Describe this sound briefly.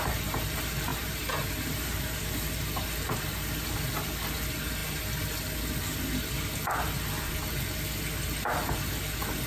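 Chef's knife knocking against a plastic cutting board as garlic cloves are cut.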